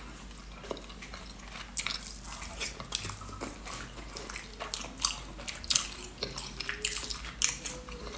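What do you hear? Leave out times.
A person chewing food with the mouth close to the microphone: quiet, irregular wet smacks and small mouth clicks.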